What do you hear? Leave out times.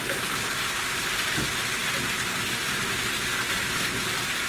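Rain falling during a thunderstorm, a steady hiss.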